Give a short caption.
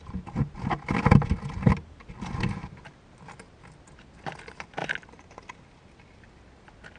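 A squirrel rummaging and handling peanuts in the shell right by the microphone: irregular bursts of rattling, scratching and clicking of shells and claws on the wooden floor.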